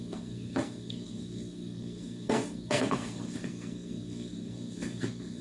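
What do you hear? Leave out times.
Close-up eating sounds: a person chewing sautéed sardines with rice, with a handful of short wet smacks and clicks.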